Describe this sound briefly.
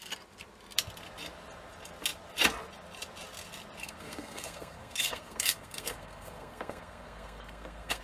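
Glass panes and a rusty metal frame being taken apart by hand: scattered clinks, knocks and scrapes of metal and glass.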